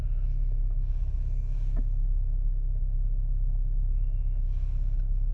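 Steady low hum inside a car's cabin, with two faint taps on the infotainment touchscreen, the first just after the start and the second about one and a half seconds in.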